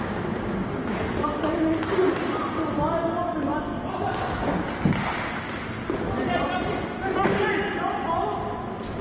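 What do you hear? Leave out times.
Indistinct voices calling out around a hockey rink, with scattered sharp knocks and thuds of sticks and puck against the boards.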